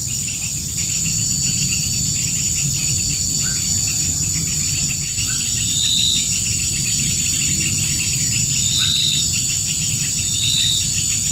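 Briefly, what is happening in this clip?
Insects chirring steadily in a high, finely pulsing drone.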